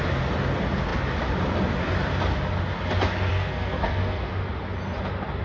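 Distant JR Shikoku 2700 series diesel railcar running away along the line, a steady low rumble with a couple of faint wheel clicks, fading slightly toward the end.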